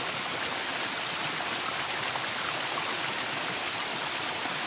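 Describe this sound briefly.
Shallow creek cascading over rock ledges in small falls.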